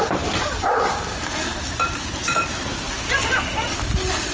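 Burgers sizzling on a small charcoal grill over open flame. Two short, loud calls come near the start, and a few brief faint chirps follow about two seconds in.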